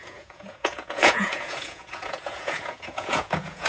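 Small cardboard Hallmark Keepsake ornament box being opened by hand: a sharp click of the flap about a second in, then scraping and rustling of the cardboard and its packing, with a few more light clicks.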